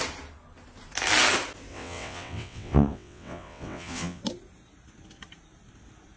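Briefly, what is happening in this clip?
Household handling sounds at drawers and cabinets: a drawer sliding, short rustles and scrapes, and a few sharp clicks of doors and objects being set down.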